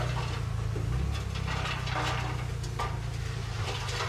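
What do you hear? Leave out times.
Heavy earthmoving machine's diesel engine running under load, with repeated metallic clanks, knocks and scraping of dirt and rock as it works.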